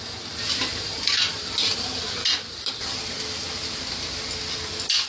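Thick tomato-onion masala sizzling in a metal kadai as a metal ladle stirs it, with a scrape or clink of the ladle against the pan every second or so over a steady low sizzle. The masala is being roasted (bhuna) until it is cooked through.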